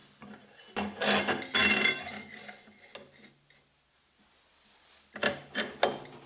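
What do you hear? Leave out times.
Metal parts of a Weiler LZD 220 lathe scraping and clattering as they are handled and slid, in three bursts.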